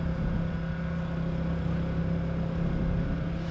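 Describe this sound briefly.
Motorcycle engines running, a steady drone.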